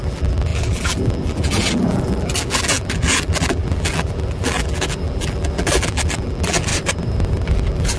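Hand saw cutting through CPVC pipe: repeated back-and-forth sawing strokes, about two to three a second, over a steady low rumble.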